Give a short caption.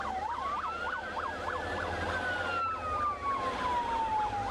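Vehicle siren wailing in a repeating cycle: the pitch climbs quickly.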